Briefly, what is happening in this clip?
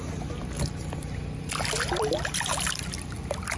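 Light water splashing and trickling as a largemouth bass is released by hand into the river beside a kayak.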